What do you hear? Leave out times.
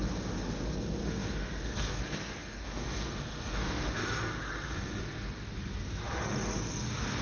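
Recorded roar of a Saturn V launch played loud through a theatre sound system: a continuous deep rumble, heaviest in the low bass, carrying on after liftoff.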